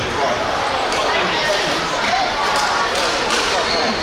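Badminton hall ambience: a steady murmur of indistinct voices with several sharp knocks from play on the courts.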